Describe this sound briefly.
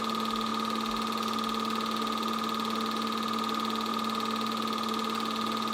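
Steady motor hum of an 8mm film projector running, with a constant hiss; it holds one unchanging pitch through the picture cuts.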